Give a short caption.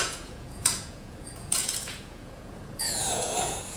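Aquarium gravel poured from a small cup into an empty glass tank, rattling onto the bare glass bottom in a few short rushes, with clinks of the cup.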